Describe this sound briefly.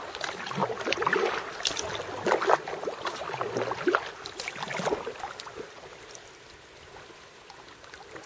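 Kayak paddle strokes: a double-bladed paddle dipping and splashing through the water in irregular strokes.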